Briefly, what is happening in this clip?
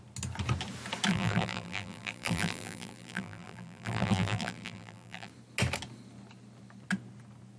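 Computer keyboard typing in several short bursts of keystrokes, with a few single, sharper key clicks in between.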